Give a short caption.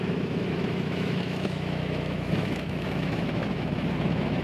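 Toro 721 QZR single-stage snowblower's four-stroke engine running steadily at working speed while its auger throws snow.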